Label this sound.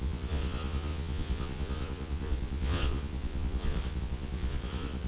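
footsteps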